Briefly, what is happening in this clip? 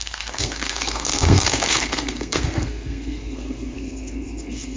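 Foil wrapper of a Pokémon card booster pack crinkling loudly as it is handled and opened.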